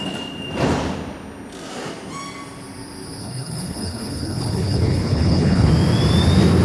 Saint-Gilles, Belgique - Station Parvis de Saint-Gilles
Tram 51 (old model), 3 & 4 (new models) at the station, voice announcements.
Tech Note : Olympus LS5 internal microphones.
Saint-Gilles, Belgium, 23 May 2022